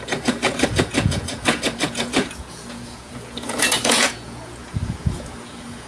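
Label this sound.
toy mechanism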